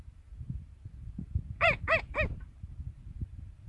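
A sheep bleating in three short, quick, rising-and-falling notes about two seconds in.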